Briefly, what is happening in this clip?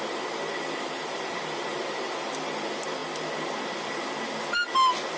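Steady whir of a running electric fan.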